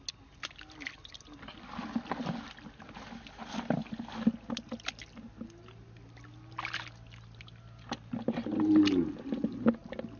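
Muddy shallow water sloshing, splashing and trickling in irregular strokes as hands grope through mud in a canal to catch fish. Over it come a few short low calls, the loudest about nine seconds in.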